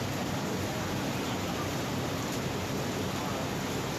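Steady, even hiss of background noise with no distinct sounds standing out.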